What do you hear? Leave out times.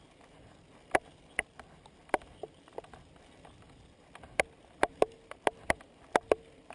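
Road bicycle being ridden on a paved lane.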